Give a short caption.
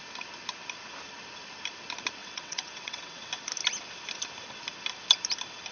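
Metal spatulas scraping and clinking irregularly against a large iron griddle plate as instant noodles, cabbage and bacon are stir-fried, over a light sizzle.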